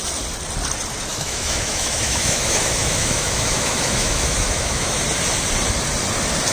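Sea surf breaking and washing against a concrete tetrapod breakwater, a steady rushing that grows louder about one and a half seconds in, with wind rumbling on the microphone.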